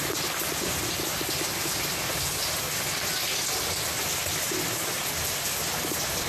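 Cats eating dry kibble: irregular small crunches and clicks of the pellets against a plastic bowl, over a steady hiss, with one sharper click about half a second in.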